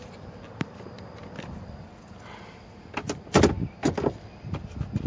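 Hard plastic steering-column shroud being pushed and wiggled into place around the turn signal lever: one sharp click about half a second in, then a run of sharp plastic clicks and knocks in the second half.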